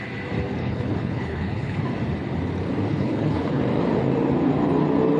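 Low, steady vehicle rumble at a railroad grade crossing, growing a little louder near the end.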